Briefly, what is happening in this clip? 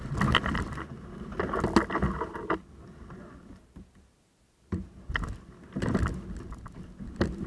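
Plastic kayak hull dragged over dry leaf litter, twigs and brush: irregular rustling, crunching and scraping with occasional sharp knocks.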